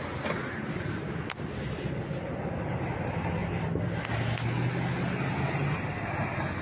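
Car driving on a road: steady engine hum with road and wind noise.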